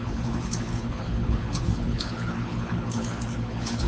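Light scattered clicks and rustles of hands handling Kapton tape inside an LCD resin printer's open base, over a steady low hum.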